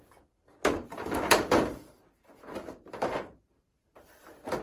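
The back cover panel of a large flat-screen TV being slid and pushed into alignment on the chassis, scraping and knocking in two longer bursts and a short knock near the end.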